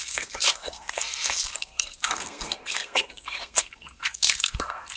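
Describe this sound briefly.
Close-miked chewing and biting of pizza: a steady stream of crackly, wet mouth clicks and crunches from the crust.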